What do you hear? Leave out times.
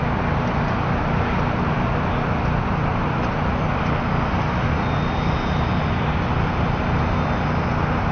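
Steady, unbroken roar of a radio-controlled model jet's turbine engine, with a faint high whine now and then.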